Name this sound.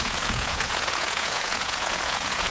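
rain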